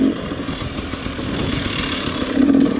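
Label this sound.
motorcycle engine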